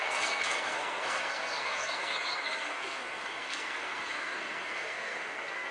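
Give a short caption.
Passenger coaches running along the track, heard from an open window.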